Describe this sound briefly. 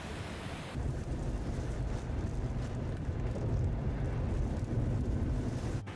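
Heavy storm rain and gusting wind blasting the microphone, its character changing abruptly several times as one phone recording cuts to the next.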